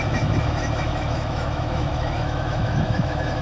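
John Deere 5204 tractor's diesel engine running steadily under load, driving a rear-mounted rotary tiller through soil. A low, even drone.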